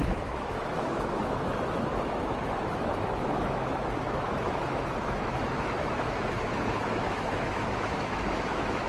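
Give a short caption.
Shallow rocky creek rushing over stones close to the microphone, a steady wash of water.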